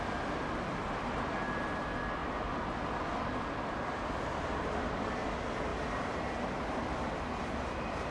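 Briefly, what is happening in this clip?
Jet airliner engines running at a distance: a steady roar with a faint whine that slowly rises in pitch.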